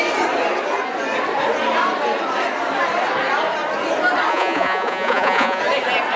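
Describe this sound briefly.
Many people talking at once in a large hall: a steady hum of overlapping conversation with no single voice standing out.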